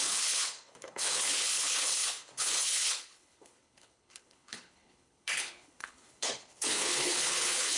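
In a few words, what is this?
cordless ratchet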